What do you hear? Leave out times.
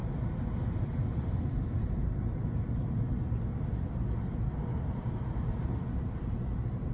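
A car driving along: steady low road and engine rumble.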